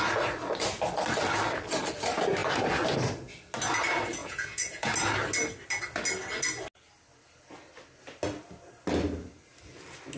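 A metal spatula scraping and clattering against an aluminium pan while stirring thick, sticky ube halaya. The scraping stops suddenly about two-thirds of the way through, leaving a few faint knocks.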